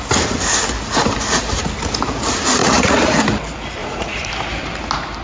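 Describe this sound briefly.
Scattered light knocks and rustling from a baby monkey moving about in a cardboard play house.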